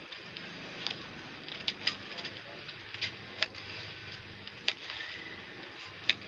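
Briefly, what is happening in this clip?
Badminton rally.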